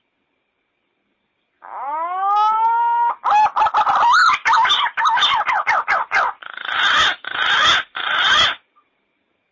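Green pigeon (punai) call played loud as a hunting lure: one rising whistled note, then a run of quick wavering notes, ending in three harsh, hoarse notes.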